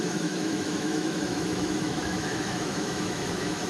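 Water running through the bidet's braided supply hose and T fitting under pressure, a steady hiss with a low hum, while the joints are checked for a slow leak.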